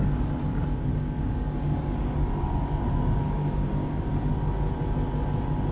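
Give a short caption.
Steady low rumble of city traffic and building machinery. Early on there are a few clicks and a hissing rustle as sheer curtains brush over the microphone.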